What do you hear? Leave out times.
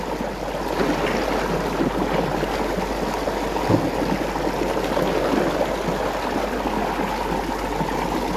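Water running and swirling steadily in a whirlpool, with a few brief knocks scattered through.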